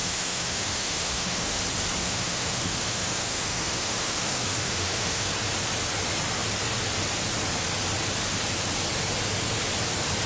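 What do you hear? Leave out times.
CNC profile cutting machine's torch cutting steel plate: a loud, steady hiss with a low hum underneath.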